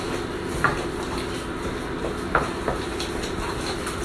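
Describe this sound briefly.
Bamboo spoon beating egg into stiff choux pastry dough in a stainless steel saucepan, with a few irregular sharp knocks of the spoon against the pan over a low steady hum.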